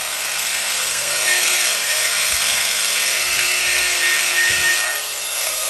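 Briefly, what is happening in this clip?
Ryobi jigsaw cutting a hole out of a steel bandsaw-stand panel, its blade sawing the metal steadily.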